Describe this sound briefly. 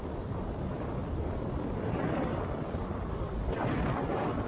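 Wind buffeting the microphone of a camera on a moving scooter: a loud rushing noise that swells in gusts.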